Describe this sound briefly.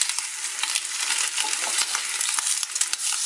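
Turkey bacon sizzling in a frying pan on an electric stove.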